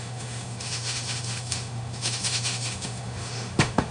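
Foam ink blending tool brushed along the edges of a paper card, a soft scratchy rubbing in a few strokes, then near the end several quick taps as the tool is dabbed on a distress ink pad.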